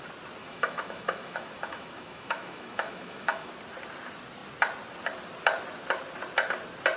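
Irregular small clicks and ticks of a screwdriver working a screw terminal and wires inside a plastic submersible-pump starter box, as the earth-wire connector is loosened. They start about half a second in.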